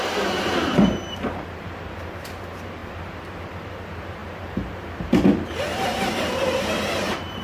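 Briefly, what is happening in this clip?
Plastic vacuum cleaner housing being handled and fitted together during reassembly: a series of separate knocks and clicks.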